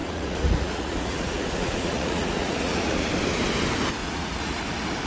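Mountain river running fast over boulders in whitewater rapids: a steady rush of water. A brief low thump comes about half a second in.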